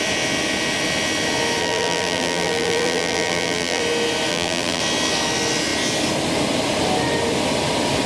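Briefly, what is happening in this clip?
Thickness planer with a Tersa-knife cutterhead running steadily.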